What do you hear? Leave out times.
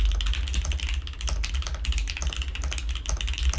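Continuous fast typing on a mechanical computer keyboard: a dense clatter of key presses, broken by a handful of brief pauses.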